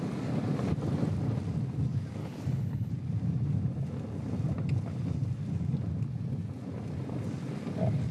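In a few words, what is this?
sizzling food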